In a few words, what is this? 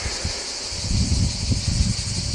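cicadas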